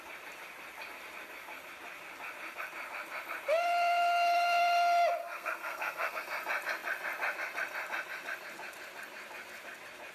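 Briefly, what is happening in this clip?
Sound decoder of a large-scale model steam locomotive playing fast steam chuffing through its onboard speaker. The chuffing fades as the train runs away and grows louder again.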